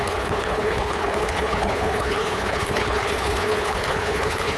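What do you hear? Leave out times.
Model freight cars rolling past on the layout track: a steady running hum with a constant tone and many small clicks from the wheels over the rail joints.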